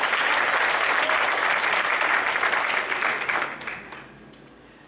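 A church congregation applauding, many hands clapping at once, which dies away about four seconds in.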